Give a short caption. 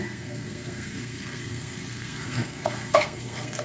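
Onions and stock simmering with a light sizzle in a cast-iron skillet as the sauce reduces.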